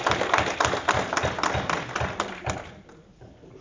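Audience applauding, fading out about three seconds in.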